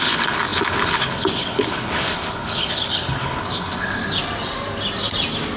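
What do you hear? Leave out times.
Small birds chirping.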